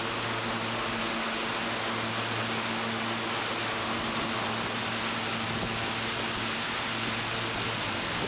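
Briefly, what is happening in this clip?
An R160A subway train stands at the platform with its doors open, giving a steady hum and hiss from its idling equipment.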